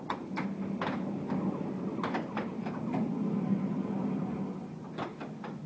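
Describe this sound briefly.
Air hockey puck and mallets clacking.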